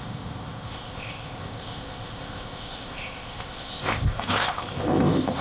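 Steady high-pitched drone of crickets and other insects. About four seconds in comes a sudden low splash-like thump with a few sharp knocks as a fish is tossed back into the water, then rustling handling noise.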